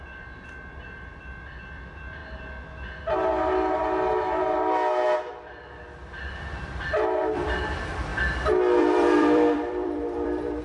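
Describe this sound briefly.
Siemens ALC-42 Charger locomotive's multi-tone horn sounding a long, long, short, long pattern.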